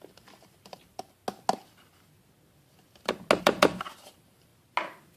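A small cup knocked against the rim of a clear plastic storage bin to shake black soldier fly larvae and their bedding out: a few sharp taps, then a quick cluster of louder knocks a little past halfway.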